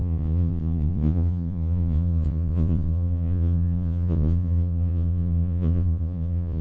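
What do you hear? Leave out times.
Inside a Newag Impuls 2 electric multiple unit under way.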